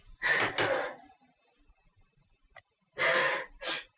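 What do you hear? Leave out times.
A woman sobbing in short gasping bursts.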